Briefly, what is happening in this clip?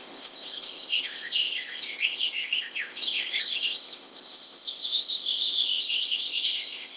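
Songbirds singing: long phrases of quick, high chirping and trilling notes, broken by a few short lulls.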